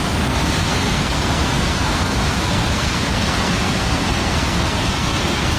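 Steady roar of the American Falls at Niagara: water plunging over the falls and crashing onto the rocks below, heard as an even, unbroken rush that drops off right at the end.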